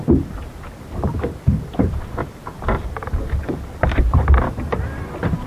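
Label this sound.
water lapping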